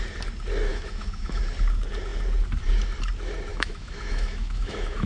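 Wind buffeting and rumbling on the microphone of a camera riding along on a moving bicycle, swelling and fading unevenly, with a single sharp click about three and a half seconds in.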